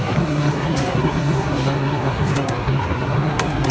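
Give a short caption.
An engine running steadily: a constant low drone that does not change.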